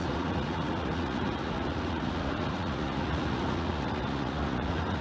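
Steady road and wind noise inside a car's cabin at motorway speed, about 105 km/h.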